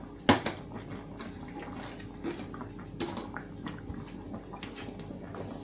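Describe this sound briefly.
Metal spatula stirring thick glutinous rice in simmering coconut milk in a pan: soft wet scrapes and small scattered ticks.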